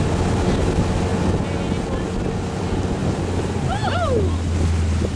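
Tow boat's engine running steadily under the rush of its churning wake, with wind buffeting the microphone. About three and a half seconds in, a short call glides up and then down in pitch.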